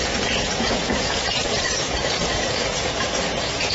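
Zucchini slices frying in a pan of oil, a faint steady sizzle, with the light scrape and tick of a whisk stirring béchamel sauce in a stainless steel saucepan.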